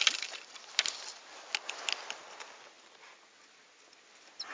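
Handling noise from a fishing rod and reel: a short rustle, then a handful of sharp clicks and taps over the next two seconds, growing fainter, and a brief rustle near the end.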